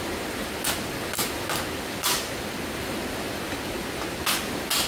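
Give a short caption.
About seven sharp knocks and cracks, irregularly spaced, as a hand tool strikes dry sticks on stony ground, over a steady background hiss.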